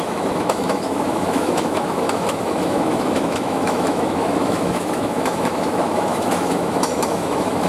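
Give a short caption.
Narrow-gauge passenger train running along the line, heard from aboard a carriage: a steady rumble of wheels and running gear on the rails, with occasional faint clicks.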